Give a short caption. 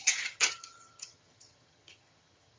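Light clicks and taps of small metal dalgona tools, a flat press and a shape cutter, being set down, lifted and pressed on a disc of hardening sugar candy.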